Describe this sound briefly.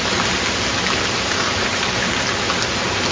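Steady rain falling, an even hiss of drops on leaves and wet ground, from the tail of a hurricane.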